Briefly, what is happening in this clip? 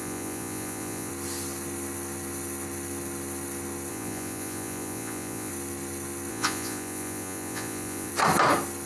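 Steady electrical mains hum.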